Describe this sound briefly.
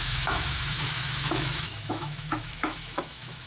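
Potatoes and ivy gourd sizzling in oil in a non-stick frying pan as a wooden spatula stirs them, with scattered knocks of the spatula against the pan.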